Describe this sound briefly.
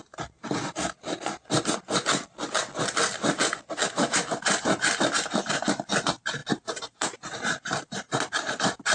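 Kitchen knife blade sawing and scraping through packing tape and the paper label on a cardboard box, in short quick strokes.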